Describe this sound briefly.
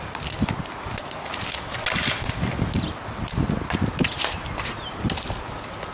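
Street hockey ball bounced and tapped on the blade of a wooden hockey stick.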